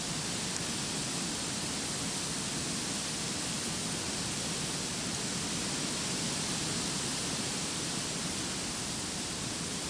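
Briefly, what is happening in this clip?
A steady, even rushing hiss with no rhythm or pitch, unchanging in level throughout.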